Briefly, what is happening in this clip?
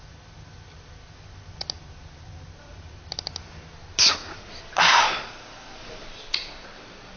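Computer mouse clicking in small clusters.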